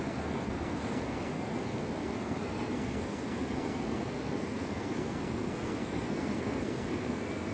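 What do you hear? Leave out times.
Floodwater from an overflowing lake rushing over a weir and through sluice openings, churning into white-water rapids: a steady, loud rushing of water.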